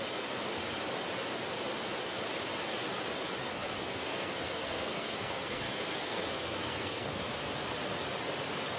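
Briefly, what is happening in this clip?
Heavy downpour of rain falling steadily: a dense, even hiss with no let-up.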